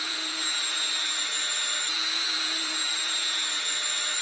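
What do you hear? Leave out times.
Small handheld rotary tool running at high speed with a green abrasive wheel, polishing the tip of a soldering iron.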